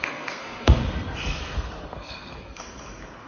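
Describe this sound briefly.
Table tennis rally: the ball clicking off bats and table in quick succession.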